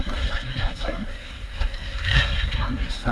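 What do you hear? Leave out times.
Wind buffeting the microphone over water rushing and splashing along a rowing shell.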